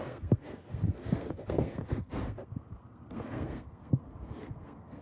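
Muffled handling noise from a recorder shut inside a fabric bag: cloth rubbing over the microphone, with irregular soft knocks and bumps as the bag moves.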